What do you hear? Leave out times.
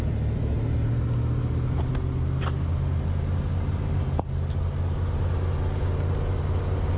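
Cab interior of a mid-1980s Chevy P30-chassis motorhome accelerating along a road: the engine runs under load with a steady low hum, its pitch slowly climbing, over tire and road noise.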